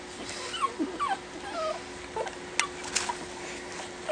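Four-week-old Pekingese puppy whimpering in a series of short, high, wavering squeaks: the fussing of a tired puppy. Two sharp clicks sound in the middle.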